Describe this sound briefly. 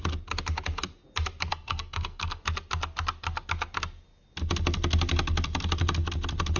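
Fast typing on 60% mechanical keyboards with brown tactile switches, in turn a Velocifire Mini with Outemu Browns, an Anne Pro 2 with Kailh Browns and an iKBC Poker 2 with Cherry Browns. Dense runs of key clacks are broken by several short silences where one typing clip gives way to the next.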